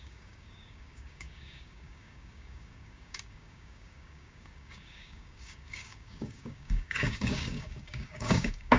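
Scraping and rustling from hands working on a rope-lashed wooden railing post and rail. It comes bunched into about two seconds in the second half, with one sharp knock near the end, after faint scattered ticks.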